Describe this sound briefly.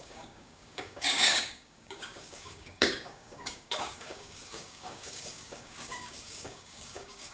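Steel palette knife scraping and spreading thick oil paint across a canvas in a series of strokes.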